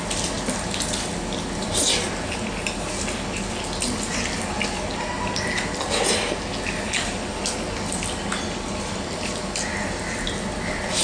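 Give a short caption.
Fingers mixing and squeezing rice with mashed potato and thin masoor dal on a steel plate, making scattered short wet clicks and squelches, with chewing, over a steady low hum.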